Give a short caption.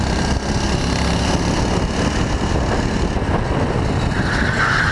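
Go-kart's small single-cylinder engine running hard through a lap, heard onboard under heavy wind and road noise.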